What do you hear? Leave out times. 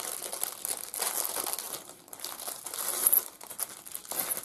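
Clear plastic packaging of a rolled diamond painting kit crinkling and rustling as it is handled and pulled open.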